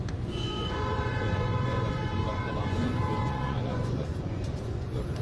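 A vehicle horn sounding one long, steady honk of about three and a half seconds, starting about half a second in, over a constant low street hum.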